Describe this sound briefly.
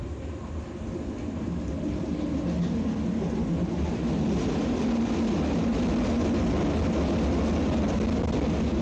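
Berlin U-Bahn F79.2 train heard from inside the carriage.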